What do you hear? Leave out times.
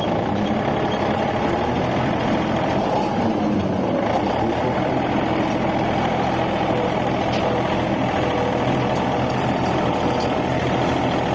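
An engine running steadily throughout, with brief wavers in pitch.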